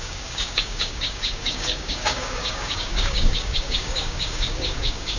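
A small animal chirping: an even run of short, high chirps, about four to five a second, with a sharp click about two seconds in.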